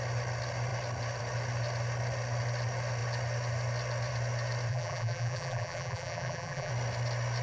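Canon EOS R5 camera body making a steady, loud grinding noise from inside, a low hum with a rough rattling buzz over it: a malfunction that the owner takes for a defect.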